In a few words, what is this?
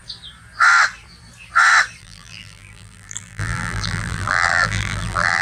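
crow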